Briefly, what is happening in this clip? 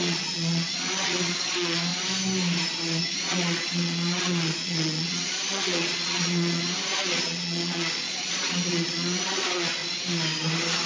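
Axe 100 SS brushless micro RC helicopter in flight: its motors whine and its rotor blades buzz. The pitch wavers up and down as the throttle shifts.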